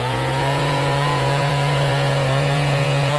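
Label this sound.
chainsaw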